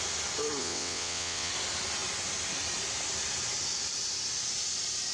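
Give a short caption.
Steam hose blasting steam into a frozen tanker trailer's valve box to thaw the valve: a loud, steady hiss.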